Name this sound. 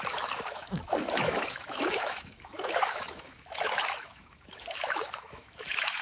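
water splashing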